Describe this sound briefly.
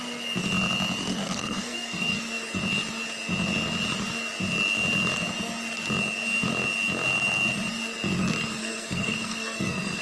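Miyako electric hand mixer running steadily, its beaters whisking cake batter in a metal bowl, with a high motor whine and many short knocks.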